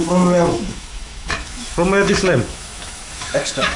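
Raw lamb pieces sizzling as they go into hot oil and frying onions in a metal pot and are stirred, with a sharp metal clink about one and a half seconds in. Three short voice sounds come over the sizzle.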